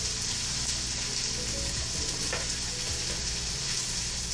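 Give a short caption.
Food sizzling steadily in a frying pan, with a few sharp clicks of a utensil against the pan.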